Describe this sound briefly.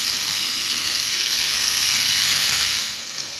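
Vintage Märklin HO model steam locomotive running on old all-metal track: a steady hissing whirr from its motor and wheels.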